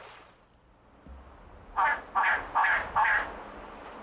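Elegant trogon calling: four short notes in quick succession, evenly spaced, starting about halfway through.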